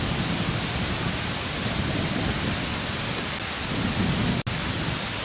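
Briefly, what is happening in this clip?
Wind buffeting the microphone of a nest camera high in a tree: a steady rushing noise with rumbling low surges that rise and fall.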